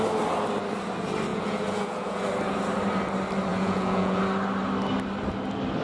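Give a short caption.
Several historic racing cars, mostly classic Minis with their small four-cylinder engines, running hard together through a corner, their pitches rising and falling as they accelerate and change gear.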